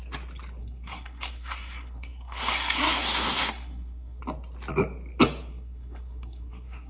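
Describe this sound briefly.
A person eating Shin Ramyun instant noodles with chopsticks.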